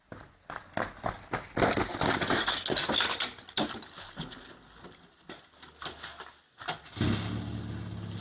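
Rapid metal clanks and knocks as suction hoses and couplings are thrown down and joined to a portable fire pump. About seven seconds in, the pump's engine starts and runs steadily.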